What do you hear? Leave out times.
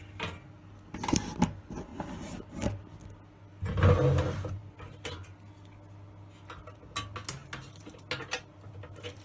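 Scattered clinks, knocks and scrapes as an LCD monitor's circuit boards and cable are handled and set down on its sheet-metal chassis, about a dozen sharp knocks in all, some in quick pairs. A faint steady low hum runs underneath.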